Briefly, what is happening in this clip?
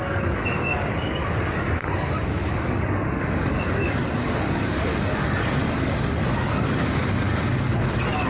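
Double-stack intermodal container freight train rolling past.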